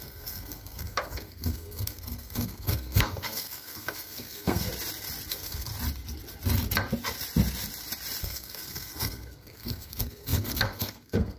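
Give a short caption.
Kitchen knife cutting the rind off a whole pineapple: a run of irregular cuts and scrapes, many of them short and sharp.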